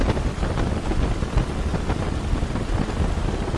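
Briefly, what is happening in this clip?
Open-cockpit biplane's engine and propeller idling steadily.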